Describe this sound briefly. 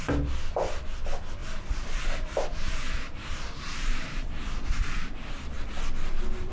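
Whiteboard duster rubbed rapidly back and forth across a whiteboard, wiping off marker writing.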